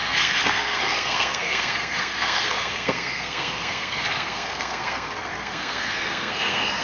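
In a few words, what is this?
RC car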